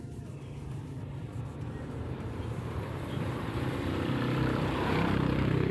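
Engine noise with a steady low rumble, growing steadily louder and peaking near the end.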